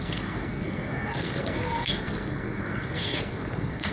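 Wet eating sounds: rice and curry squished together by hand, and chewing with wet mouth clicks, heard as a handful of short, separate squelches about a second apart.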